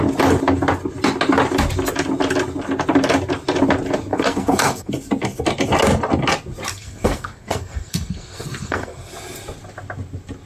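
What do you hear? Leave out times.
The plastic cabinet of a Sharp GF-9494 boombox being handled and turned over by hand: dense runs of clicks, knocks and rattles, coming in bursts with quieter stretches between them.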